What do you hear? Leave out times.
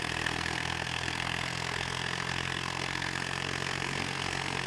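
Tractor diesel engine running steadily under load while driving a wheat thresher, with the thresher's drum and fan whirring.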